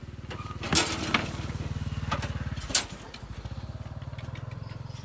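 A small engine idling steadily, with three sharp metal clanks from a wire cage as a dog is shut inside: two close together about a second in, and one about three seconds in.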